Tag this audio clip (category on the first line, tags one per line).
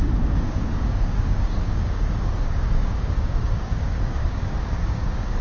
Soundscapes > Nature
alice-holt-forest
natural-soundscape
nature
raspberry-pi
phenological-recording
soundscape
meadow
field-recording